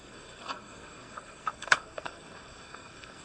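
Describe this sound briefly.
Fishing rod and reel being handled: a few short, sharp clicks.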